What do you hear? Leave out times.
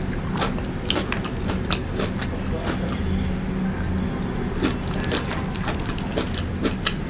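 Close-miked chewing and biting of pan-fried noodles and crisp vegetables, with many small crisp crunches and mouth clicks scattered throughout.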